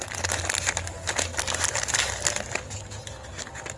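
Clear plastic parts bag crinkling as it is handled, a dense run of small crackles that is busiest in the first couple of seconds and then thins out.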